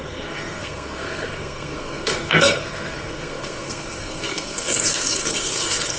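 Two sharp knocks of a utensil on a metal kadai, then whole spices (cumin seeds, bay leaf, cinnamon, cardamom) sizzling in hot oil as they are stirred with a spatula. The sizzle grows louder about four and a half seconds in.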